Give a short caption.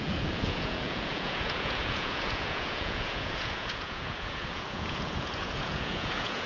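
Shallow surf washing in over wet sand, with wind buffeting the microphone.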